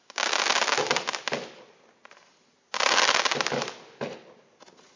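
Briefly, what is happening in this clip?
Roman candles firing.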